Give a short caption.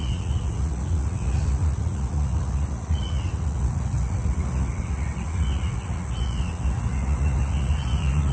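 Birds calling.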